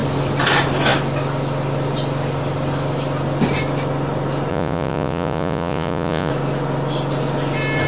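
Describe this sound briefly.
Bus diesel engine idling, heard from inside the passenger saloon as a steady low hum.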